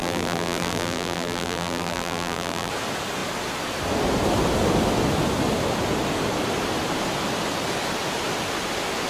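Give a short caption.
Ocean surf.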